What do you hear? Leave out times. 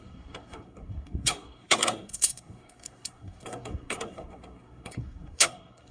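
Hand tools working on a car's fasteners: a run of irregular metallic clicks, clinks and knocks, spaced unevenly.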